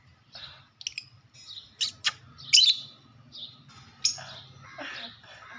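Pet lovebirds chirping in quick short calls, with a few louder shrill squawks about two and three seconds in.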